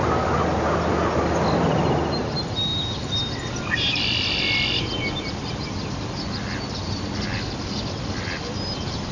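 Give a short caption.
Small wild birds calling.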